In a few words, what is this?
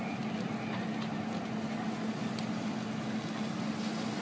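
engine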